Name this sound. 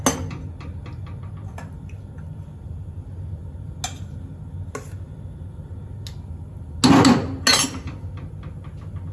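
ladle and pan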